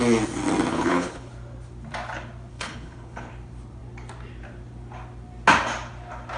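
A child's drawn-out vocal noise, then a plastic toy truck being pushed and rolled along a shuffleboard table, with scattered light clicks and knocks and one sharp knock near the end.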